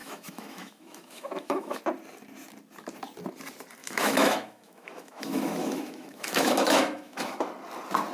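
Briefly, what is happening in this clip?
A cardboard shipping box being handled and opened by hand: scraping and rustling of cardboard, broken by sharp knocks and thumps.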